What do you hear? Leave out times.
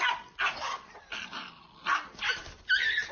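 Dogs barking and growling in short, separate bursts while fighting chickens.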